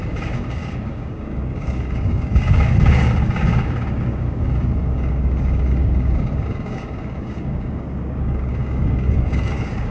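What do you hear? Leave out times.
Car engine and tyre noise heard from inside the cabin while driving.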